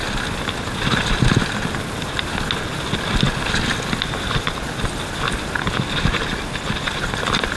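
Canyon Nerve mountain bike running fast down a dirt singletrack: a steady rush of tyre and trail noise, with frequent sharp clicks and knocks as the bike rattles over stones and roots.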